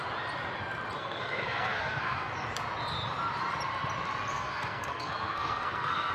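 Steady, echoing din of a large hall full of volleyball courts: many overlapping distant voices, with the occasional thud of a ball bouncing on the floor and one sharp knock about three seconds in.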